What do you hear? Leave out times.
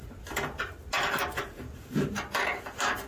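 Irregular metallic clicks and scrapes of a bolt being fitted by hand through a rusty steel fender into the body of a 1935 Pontiac coupe, over a low rumble.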